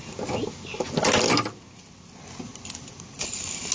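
Handling noise close to the microphone: clattering and rubbing, with one loud scraping burst about a second in and a few light ticks near the end.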